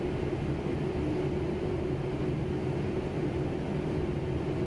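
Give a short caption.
Steady flight-deck noise of a Boeing 777-300ER in descent: an even rush of airflow and air conditioning over a low, steady hum that does not change.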